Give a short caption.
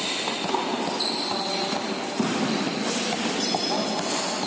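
Indoor basketball game echoing in a large gym hall: the ball bouncing on the court, sneakers squeaking in short high chirps, and players calling out.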